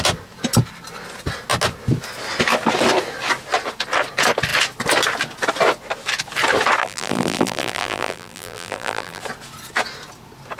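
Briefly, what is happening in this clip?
Plastic and metal parts of a Miele S2111 vacuum cleaner being handled and fitted back together.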